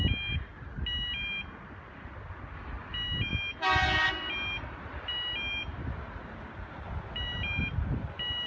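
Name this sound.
train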